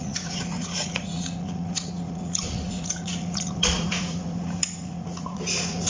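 A person eating: chewing, with scattered soft clicks and rustles from a plastic fork in a foam tray of spaghetti and a paper food box.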